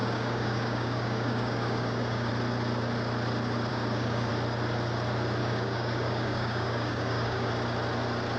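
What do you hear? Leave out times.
Wood-Mizer LT15 bandsaw sawmill running steadily, its gas engine under load as the band blade saws lengthwise through a pine log, over a steady high sawing hiss.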